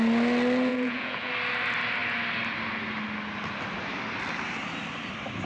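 Sports car accelerating hard past, its engine note climbing steadily in pitch until it cuts off abruptly about half a second in. A broad rushing noise follows and slowly fades as the car pulls away.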